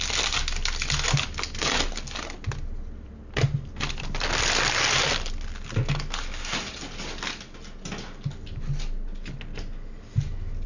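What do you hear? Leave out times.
Foil wrappers of Panini Mosaic football card packs crinkling and tearing as packs are opened and handled.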